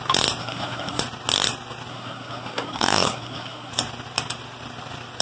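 Ratchet wrench working the 13/16 nut on a Gibson tractor's brake adjuster: a handful of short rasps of ratchet clicking a second or more apart, with one sharp click about half a second in. The nut is being backed off to release tension on the brake band.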